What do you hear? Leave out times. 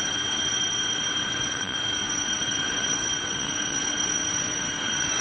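A steel-bar induction hardening and tempering line running: a steady, high-pitched whine of several held tones from the induction heating equipment over the hum and rumble of the roller-drive motors.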